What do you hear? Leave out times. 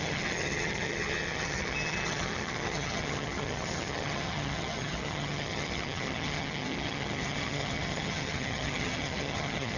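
City road traffic passing close by.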